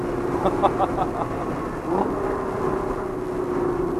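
Nissan 300ZX twin turbo's V6 engine droning steadily at cruise, heard from inside the cabin over a steady rush of wind and road noise. Its pitch shifts briefly about two seconds in.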